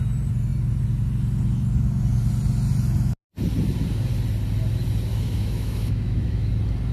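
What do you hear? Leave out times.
A heated pressure washer's engine runs steadily under the hiss of its spray wand.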